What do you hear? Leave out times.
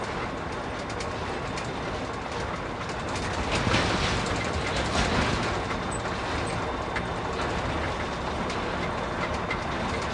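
Interior of a container truck cab on the move: steady diesel engine and tyre noise with loose rattles and knocks from the cab.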